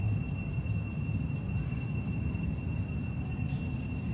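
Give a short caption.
Insects trilling without pause at two steady high pitches, with a few brief higher chirps now and then over a low background rumble.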